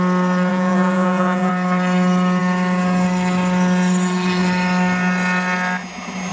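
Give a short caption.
CNC router's spindle motor running at a steady high speed with a strong, even whine while its bit cuts a radiata pine board.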